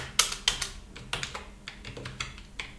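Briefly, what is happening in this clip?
Computer keyboard typing: irregular key clicks throughout.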